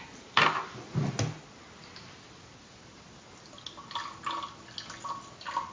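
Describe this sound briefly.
A plastic toy water gun gives several sharp clicks and knocks as it is handled.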